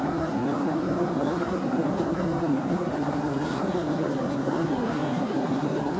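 Steady cabin roar of a Boeing 737-700 in its climb after takeoff, heard from a window seat over the wing: CFM56-7B engine noise mixed with airflow rushing past the fuselage.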